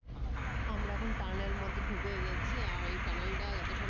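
Steady road and engine rumble heard from inside a moving car, starting after a brief silence, with people's voices talking over it.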